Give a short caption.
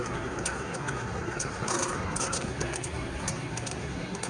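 Tractor diesel engine idling steadily: a constant hum with fast ticking over it.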